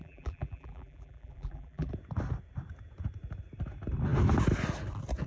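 Footsteps crunching on dry leaves and ground as someone walks, irregular short knocks over a low wind rumble on the phone microphone, with a louder rush of noise near the end.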